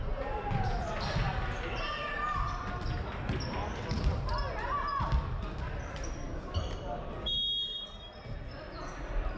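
Many voices chattering in a gymnasium, with a volleyball bounced on the hardwood floor. About seven and a half seconds in, a referee's whistle blows once for about half a second, the signal for the serve.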